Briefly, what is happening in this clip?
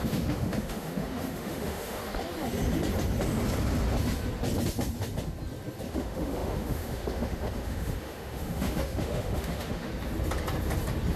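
Mumbai suburban local train, an electric multiple unit, running along the line, heard from aboard: a steady, loud rumble with the clatter of wheels over the rail joints.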